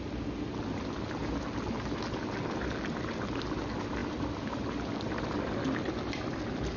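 Creamy mushroom and beef sauce bubbling at a boil in a nonstick frying pan: a steady crackle of popping bubbles. Two sharp clicks near the end.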